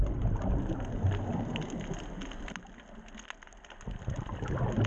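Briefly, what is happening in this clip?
Underwater ambience heard through a camera resting on the seabed: a constant fine crackling.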